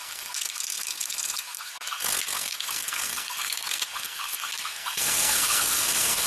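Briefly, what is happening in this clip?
A brush scrubbing a foam-covered plastic wheel-arch liner, a scratchy hiss with quick strokes.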